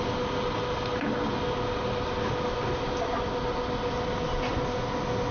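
Steady mechanical hum at a street-food stall, with one sharp click about half a second in and a few faint ticks as wooden fish-cake skewers are handled over a steel broth tray.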